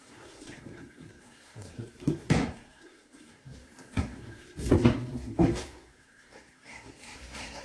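Water from a kitchen tap splashing into a stainless steel sink as the basin is scrubbed and rinsed with a sponge, with a few louder knocks and splashes about two and four and a half seconds in.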